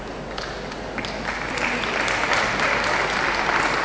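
Audience applauding: a few scattered claps about half a second in, swelling into steady applause from about one and a half seconds in.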